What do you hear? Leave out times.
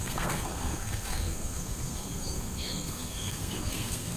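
A hooked rohu splashing in the shallows as it is drawn in to the bank.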